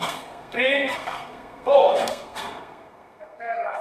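A man calling out a drill cue ("sopra") about once a second, with sharp cracks or swishes alongside the calls, then a brief quieter stretch near the end.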